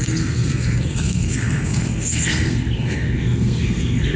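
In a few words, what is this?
weeding tool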